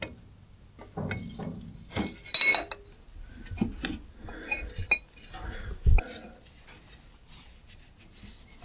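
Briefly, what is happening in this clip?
Steel parts and a screwdriver clinking and tapping as a universal-joint yoke is fitted to the tractor's drive shaft.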